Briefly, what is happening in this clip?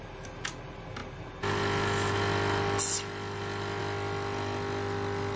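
Krups Dolce Gusto capsule coffee machine: a series of clicks and knocks as the plastic capsule holder is handled and swapped.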